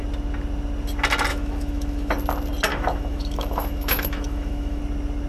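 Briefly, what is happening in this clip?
Steel tow chain rattling and clinking in several short bursts as it is handled on a wooden trailer deck, over the steady hum of an idling truck engine.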